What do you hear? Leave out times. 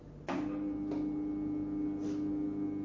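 Switches on a DBF-1000 band sealer's control panel clicking.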